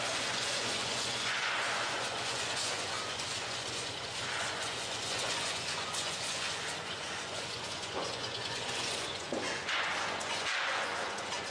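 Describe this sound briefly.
Heavy diesel demolition machinery running steadily with a low hum, while concrete cracks and rubble clatters down from the silo top being broken apart.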